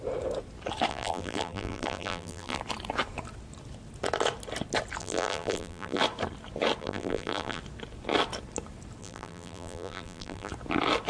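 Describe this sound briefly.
Close-miked eating sounds: a person biting and chewing mushrooms in spicy sauce, with many short, irregular mouth clicks and crunches.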